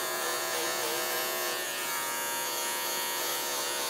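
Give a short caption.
Electric grooming clippers running steadily as they shave a dog's paw pads, a constant buzz whose pitch dips slightly now and then.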